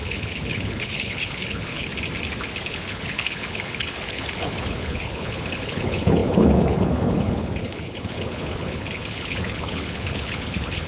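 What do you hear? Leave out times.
Heavy rain pouring steadily.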